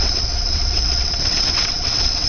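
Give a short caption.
Night insects, crickets among them, trilling steadily and high.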